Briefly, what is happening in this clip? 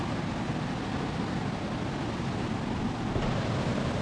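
Waterfall cascading down sloping rock slabs into a pool: a loud, steady rush of falling water.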